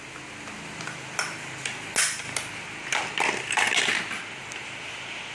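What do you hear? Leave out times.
Scattered plastic and metal clicks and knocks of a cordless Hilti 22V rotary hammer being handled while a masonry drill bit is fitted into its chuck.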